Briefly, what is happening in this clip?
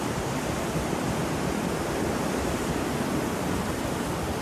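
Rough surf breaking on a beach.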